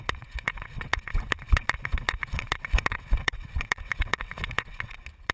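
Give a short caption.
Quick, irregular knocks and rattles of a dog-chest-mounted GoPro Hero 2 jolting with each stride of the trotting dog, under a low rumble.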